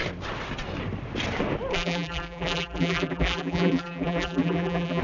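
Snow being dug and scraped by hand, a run of irregular crunching scrapes about twice a second, heard on an old film soundtrack with a steady low hum.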